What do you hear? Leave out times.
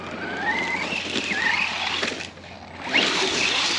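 Arrma Outcast 4S brushless RC monster truck driving over gravel and dry brush: its motor whine rises and falls with the throttle in short bursts, over a continuous crackle of tyres on dirt and weeds.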